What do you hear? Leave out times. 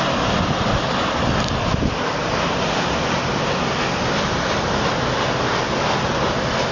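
Paddlewheel showboat passing below: a steady low hum under a constant rushing wash of wind and churning water.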